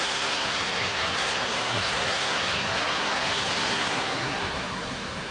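Steady rushing of shallow river water, easing off a little about four and a half seconds in.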